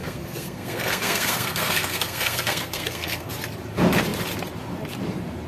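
Paper crinkling and rustling as a hot round metal baking tin is gripped. About four seconds in, the tin knocks once against the metal wok steamer as it is lifted out.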